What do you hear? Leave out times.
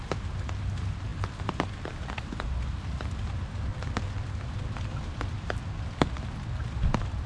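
Steady rain falling, with scattered drops ticking close by at irregular intervals and a low rumble underneath.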